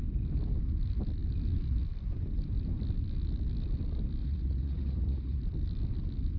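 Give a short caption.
Steady low rumble of wind buffeting the microphone and bicycle tyres rolling over a brick-paved towpath.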